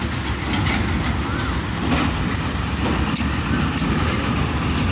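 Wind rumbling on the microphone, with a few faint short chirps and two sharp clicks about three and a half and four seconds in.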